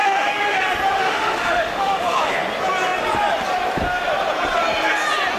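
Boxing crowd talking and shouting, many voices at once, with a single dull thud about three and a half seconds in.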